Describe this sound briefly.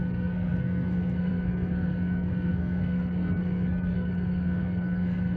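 Jet airliner engines and cabin noise heard from inside the passenger cabin during taxi onto the runway.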